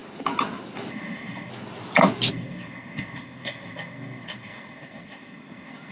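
Scattered computer clicks and taps, mouse or keyboard, about ten in all at irregular gaps, the loudest about two seconds in, heard over the online meeting's audio while a screen share is being started. A faint short tone sounds near the end.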